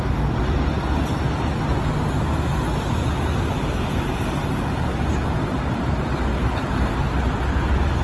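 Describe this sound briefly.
Steady low vehicle rumble: a constant drone with a deep hum underneath, and no distinct events.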